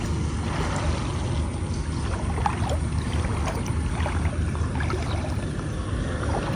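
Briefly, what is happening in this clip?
Shallow muddy floodwater sloshing and splashing around the legs of someone wading through it, over a steady low rumble.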